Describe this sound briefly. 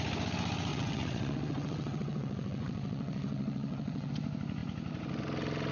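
Two-wheel walking tractor's single-cylinder diesel engine running with a rapid, even chugging beat, hauling a loaded trailer of sawn planks. It grows louder as the tractor comes closer.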